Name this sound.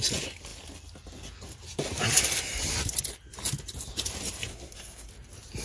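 handling noise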